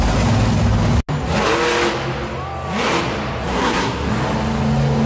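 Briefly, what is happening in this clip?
Bigfoot monster truck's engine revving hard in repeated bursts, each rev rising in pitch, as the truck climbs onto crushed cars.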